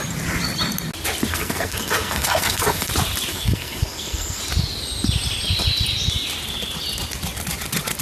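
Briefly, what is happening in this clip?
A dog panting.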